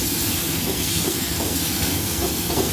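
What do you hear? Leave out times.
Food frying and sizzling in a wok on a gas wok range, over a steady low rumble, with frequent clinks of a metal ladle against the wok and steel bowls.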